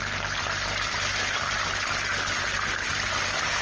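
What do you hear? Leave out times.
Whole tilapia deep-frying in hot oil in a nonstick pan: a loud, steady sizzle and crackle of bubbling oil.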